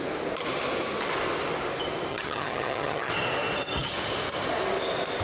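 Badminton rally: rackets striking the shuttlecock about five times at uneven intervals, each a sharp crack, over a steady hall din.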